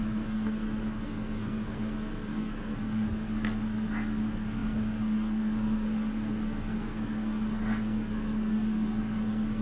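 Steady low machine hum, even throughout, with a few faint light ticks about three and a half and seven and a half seconds in.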